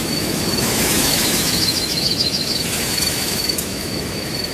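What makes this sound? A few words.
water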